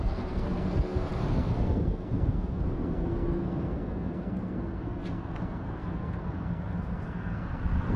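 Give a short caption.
Road traffic passing close.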